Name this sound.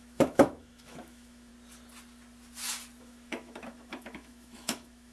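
wrench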